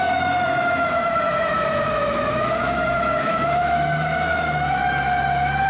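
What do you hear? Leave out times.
Fire truck sirens on a code 3 response. First a slow wail gliding down and back up over a diesel engine's low rumble.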